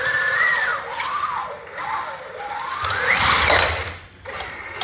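Drive motors of a remote-controlled tracked aircraft tug whining, the pitch rising and falling as it drives across the floor and lines up under a tailwheel. The whine climbs steeply and ends in a loud clatter about three and a half seconds in, as the tailwheel is taken onto the tug, and the whine resumes near the end.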